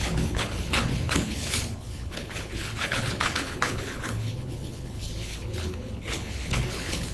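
Scissors cutting through a sheet of stiff paper: a run of irregular snips, closer together and louder in the first two seconds.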